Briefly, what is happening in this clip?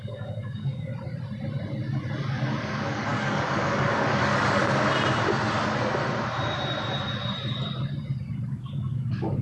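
Traffic going by: a vehicle passes.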